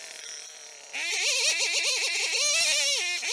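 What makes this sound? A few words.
chainsaw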